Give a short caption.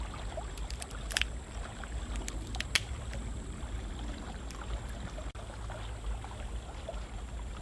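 A river running steadily, with sharp knocks scattered through as a knife cuts on a wooden log slice.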